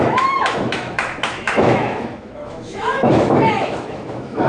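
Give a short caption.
Sharp smacks and thuds of a pro wrestling bout: strikes landing and bodies hitting the ring.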